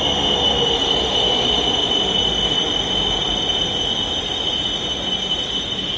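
Dhaka Metro Rail train slowing as it pulls in alongside the platform: a low rumble of the cars under a high steady squeal from the wheels and brakes. The squeal dies away near the end as the train slows.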